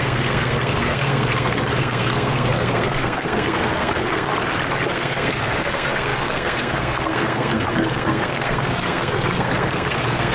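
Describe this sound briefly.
Batter-coated chicken pieces deep-frying in a large pan of hot oil: a dense, steady sizzle and bubbling.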